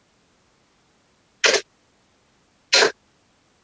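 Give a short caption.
Five short clicks and scrapes of a kitchen utensil against cookware while pasta is plated, spaced irregularly with dead silence between them, as if cut by a video call's noise suppression.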